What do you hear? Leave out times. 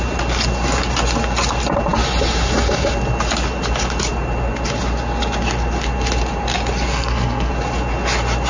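Scattered light clicks and rustles of a plastic ring binder's sleeves and pages being flipped and handled, with paper dollar bills being slid into a pocket, over a faint steady hum.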